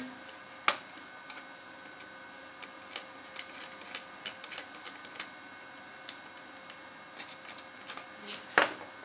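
Scattered small clicks and taps of tools and a circuit board being handled on a wooden table while a wire jumper is fitted to the power-supply board, with a sharper knock about a second in and another near the end, over a faint steady hum.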